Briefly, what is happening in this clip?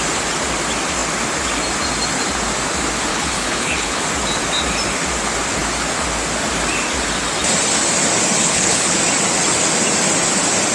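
Steady rush of a fast, shallow stream over rocks.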